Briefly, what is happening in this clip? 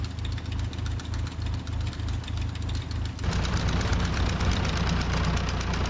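Massey Ferguson 165 tractor engine running steadily while pulling a finger-bar mower cutting hay.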